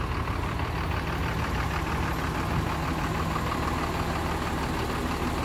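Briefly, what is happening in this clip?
Intercity bus's diesel engine idling steadily.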